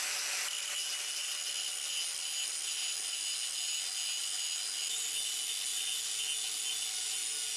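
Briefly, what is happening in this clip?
Angle grinder with an abrasive disc grinding down the weld across the mended crack of a steel meat cleaver blade.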